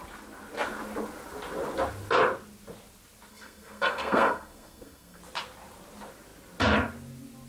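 Plastic hamster exercise ball being batted about by a kitten, rolling on a hard floor and knocking into furniture: a few separate knocks, a brief rumble of rolling about three and a half seconds in, and the loudest knock about six and a half seconds in.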